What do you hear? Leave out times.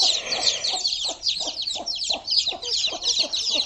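A crowd of baby chicks peeping nonstop in a dense, shrill chorus.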